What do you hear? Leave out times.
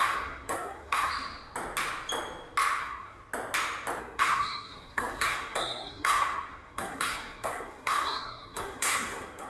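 Table tennis rallies: the ball clicking off the paddles and the table top in quick runs of alternating hits. There are short pauses between points.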